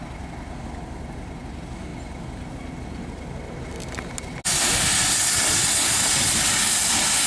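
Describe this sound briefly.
BR Class 31 diesel locomotive's English Electric V12 engine running with a steady low rumble as it moves slowly with a steam locomotive coupled behind.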